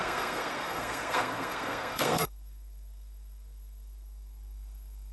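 A house's front door slamming shut with a short, loud clatter about two seconds in, after steady outdoor background noise and a faint click. The outdoor noise cuts off at the slam, leaving only a low steady hum.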